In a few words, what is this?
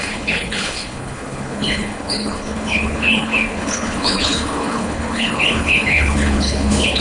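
bird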